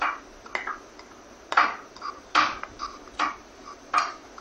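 Metal spoon scraping and clinking against a ceramic bowl as gram flour is stirred with a little water into a thick batter: about six strokes, some with a brief ring.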